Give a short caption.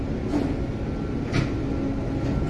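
Automatic flatbread-baking line running: a steady mechanical rumble and hum.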